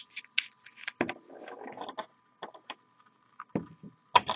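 Scattered light clicks and taps, with a short scrape about a second in and a louder cluster of clicks near the end, as painting supplies are handled on a desk. A faint steady whine sits underneath.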